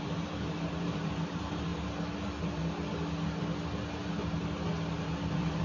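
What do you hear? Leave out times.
A steady low machine hum with a constant hiss, unchanging throughout.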